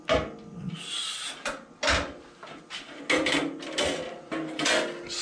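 Several sharp metal knocks and clanks from hand work on a Delta 14-inch bandsaw's upper wheel and blade while a new blade is fitted and tensioned, with a brief rubbing hiss about half a second in.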